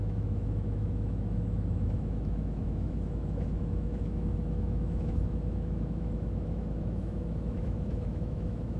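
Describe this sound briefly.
Scania timber truck driving at a steady speed, its engine humming evenly.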